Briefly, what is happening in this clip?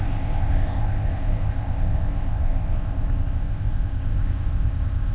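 Compact tractor's diesel engine running as its front-loader grapple carries and loads logs, the engine speed shifting now and then.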